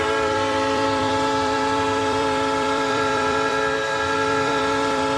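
Ice hockey goal horn blowing one long unbroken blast, a chord of several steady tones like a train air horn, starting sharply.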